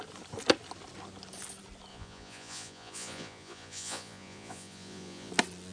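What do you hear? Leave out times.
Elephant calf sucking milk from a plastic bottle, with four sharp clicks standing out.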